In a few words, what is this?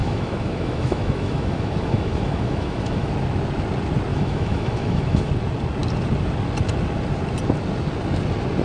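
traffic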